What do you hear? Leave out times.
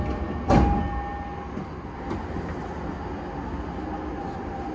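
An electric commuter train rolling past on the adjacent track, heard from inside a stopped train.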